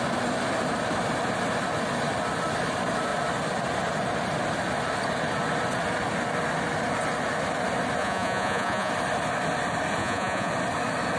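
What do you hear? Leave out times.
Heavy earthmoving machinery running steadily: the diesel engines of a crawler dozer and smooth-drum road rollers at work, heard as a dense, even noise.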